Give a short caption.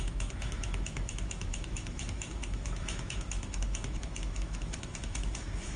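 Cosmetic sponge dabbed quickly and firmly onto a stencil laid on a wooden board: a steady run of soft rapid taps.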